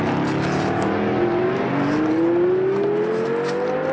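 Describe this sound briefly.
Recorded engine-revving sound from a Porsche Panamera toy car's sound chip.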